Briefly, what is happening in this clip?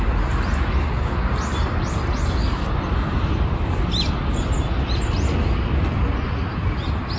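Small birds chirping in the trees.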